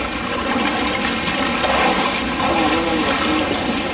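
Water splashing and trickling as a polar bear moves through its pool and climbs out, water streaming off its fur. Faint voices murmur in the background.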